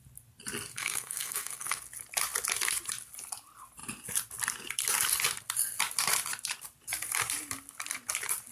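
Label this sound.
snack bag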